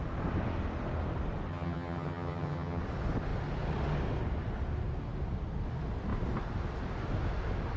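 Steady road traffic noise: cars running on the street, a continuous rumble without a break.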